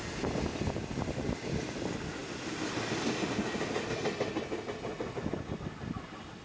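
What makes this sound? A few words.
freight train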